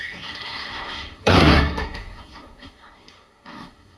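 A single sudden loud thump about one and a half seconds in, fading away over about half a second, followed by a few faint soft knocks.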